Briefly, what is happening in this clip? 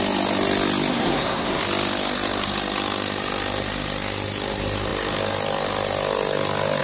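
Tractor engine running steadily under load, driving a PTO chaff cutter that chops dry fodder stalks as they are fed in. The level swells slightly a few times.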